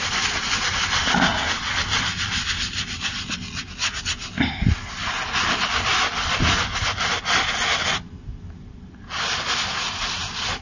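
Wet shoe brush scrubbing the front of a sneaker's upper in quick short strokes, a rapid bristly rubbing. It stops briefly about seven and a half seconds in, resumes for a second and a half, then stops.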